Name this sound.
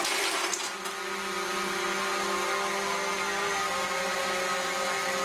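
microwave oven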